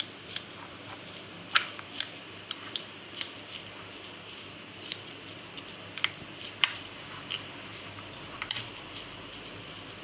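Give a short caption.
A spoon stirring a thick, powdery paste in a glass bowl, with irregular sharp clicks as it knocks against the glass, over a faint steady hiss.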